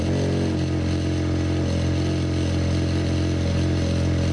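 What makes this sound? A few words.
motorcycle engine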